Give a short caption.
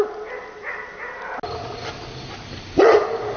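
Maremma sheepdog barking in irregular bursts with pauses between them.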